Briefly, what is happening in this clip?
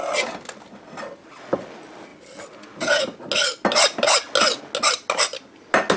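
A kitchen knife scraping chopped parsley, shallot and orange zest off a plastic cutting board into a nonstick frying pan.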